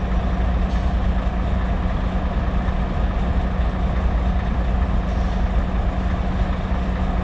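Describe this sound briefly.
Heavy diesel engines of a freight locomotive and rerailing machines running steadily.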